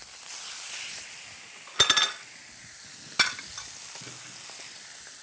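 Stuffed chicken breasts sizzling in a very hot, lightly oiled frying pan, a steady hiss that swells briefly near the start. A short ringing clatter comes about one and a half seconds in and a single sharp click about a second later.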